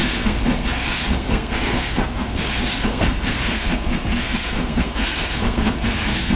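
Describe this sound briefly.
Austerity saddle tank steam locomotive working along the line.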